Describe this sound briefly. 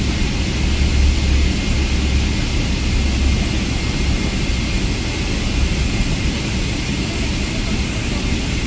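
Boeing 777-300ER's GE90-115B turbofans running at low taxi thrust, heard from the cabin by the wing as a steady engine rush.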